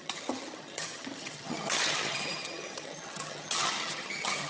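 Badminton rackets striking a shuttlecock in a rally: a series of sharp, separate hits, the loudest about two seconds in. A short high shoe squeak on the court mat comes near the end.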